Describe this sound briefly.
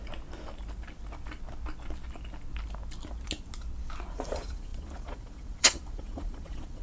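Close-miked chewing of slippery wide glass noodles in mala broth: wet mouth clicks and smacks throughout.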